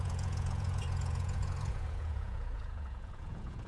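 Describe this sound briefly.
Single-engine light airplane's piston engine idling while it taxis, heard from inside the cabin.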